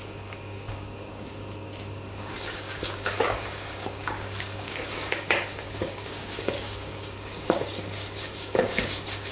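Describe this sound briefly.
Wet squelching and sloshing as gloved hands rub a raw whole chicken in a bowl of vinegar-and-salt cleaning mixture.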